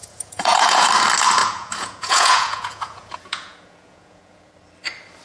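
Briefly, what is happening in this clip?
Bench milling machine's spindle running steadily with a drill bit boring into a workpiece clamped to the table.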